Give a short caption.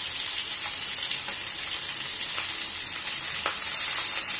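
Oil released by pan-grilled sea bream sizzling in a frying pan as sautéed vegetables are scraped onto the fish with a wooden spatula, with a few light taps of the spatula. The sizzle grows steadily louder.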